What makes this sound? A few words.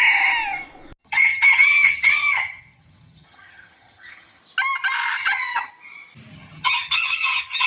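rooster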